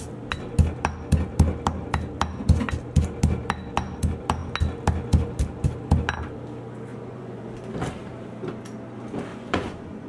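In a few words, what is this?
mortar and pestle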